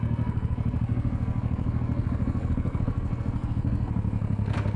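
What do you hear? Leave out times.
Honda Shadow's V-twin motorcycle engine running steadily while riding.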